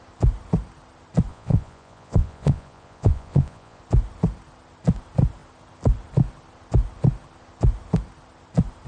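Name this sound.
heartbeat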